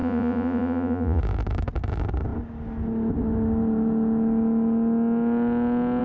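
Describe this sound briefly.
Modified Infiniti G37 sedan's 3.7-litre V6 through an aftermarket exhaust, running at steady revs with a strong held drone.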